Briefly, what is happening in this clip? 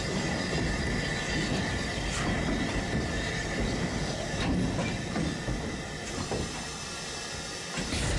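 Steam locomotive running along the track, heard from on board: a steady hiss of steam over the noise of the wheels on the rails.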